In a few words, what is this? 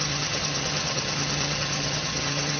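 motor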